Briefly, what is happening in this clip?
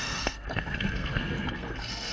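A scuba diver breathing through a regulator.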